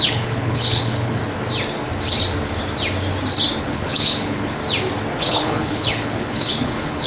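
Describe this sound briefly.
A small bird chirping over and over.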